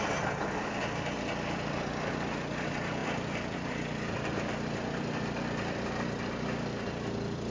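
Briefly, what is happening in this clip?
Clark forklift's engine running steadily while it moves a heavy load.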